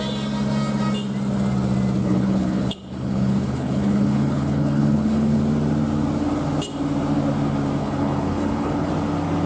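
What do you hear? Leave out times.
Heavy diesel truck engines running steadily as trucks climb and round a steep hairpin.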